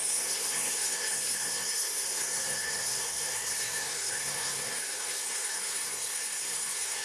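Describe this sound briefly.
Homemade table saw driven by an electric drill, its 160 mm circular blade spinning up with a rising whine and cutting wood.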